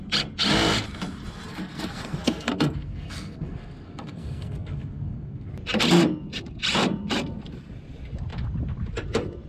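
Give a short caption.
DeWalt cordless driver with a right-angle attachment, running in several short bursts as it backs sheet-metal screws out of a furnace heat exchanger's side.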